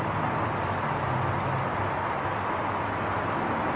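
Outdoor background ambience: a steady hiss with two faint short high chirps about a second and a half apart, from a small bird or insect.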